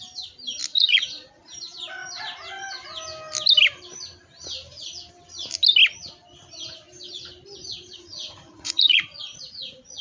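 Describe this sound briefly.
Caged prenjak songbird calling.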